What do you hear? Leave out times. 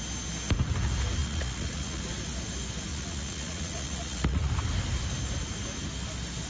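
Jet aircraft on the apron running: a steady high whine over a loud rumble.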